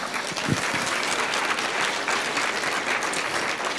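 Audience applauding, faint and steady, many hands clapping at once.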